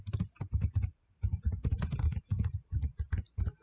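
Typing on a computer keyboard: a quick run of keystrokes, a short pause about a second in, then more keystrokes.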